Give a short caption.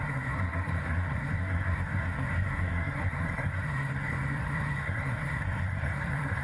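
Honda Gold Wing GL1800's flat-six engine running at cruising speed, its note shifting slightly a few times, under a steady rush of wind and tyre noise on wet pavement, heard from a camera mounted on the motorcycle.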